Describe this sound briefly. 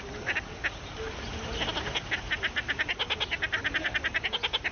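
Inca terns calling.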